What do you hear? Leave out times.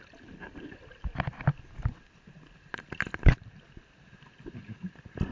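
Water sloshing and gurgling, broken by irregular thumps and knocks, over a faint steady high tone.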